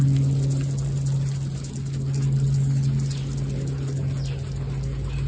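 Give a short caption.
Guinea pigs chewing fresh grass, a fine patter of small crisp crunches, over a steady low hum.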